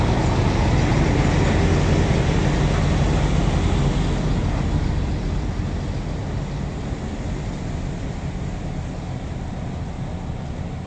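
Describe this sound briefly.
Heavy diesel engines of a lifting crane and a Volvo FM truck running steadily.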